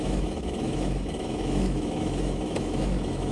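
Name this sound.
jet ski engine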